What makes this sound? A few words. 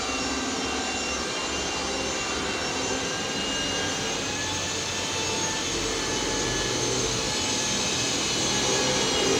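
electric motor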